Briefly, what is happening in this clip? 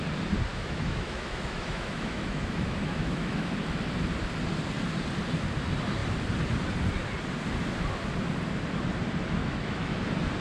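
Ocean surf breaking and washing up a sandy beach, a steady wash of noise, with wind buffeting the microphone in uneven gusts.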